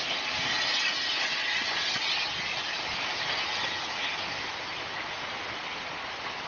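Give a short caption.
Bulleid Battle of Britain class steam locomotive 34081 '92 Squadron' running past at close range.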